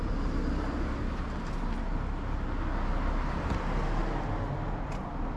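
Steady outdoor road and traffic noise with a deep low rumble.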